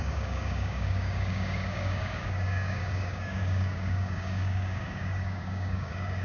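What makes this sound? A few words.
combine harvester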